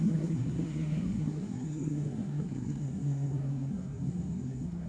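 A car engine running at low revs: a low, steady drone that wavers slightly in pitch.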